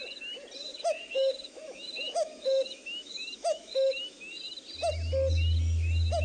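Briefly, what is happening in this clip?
Birds calling.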